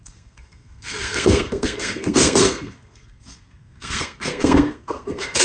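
Cordless impact drill driving screws into the corner joint of a wooden beehive box, in two runs: one starting about half a second in, the second about three and a half seconds in.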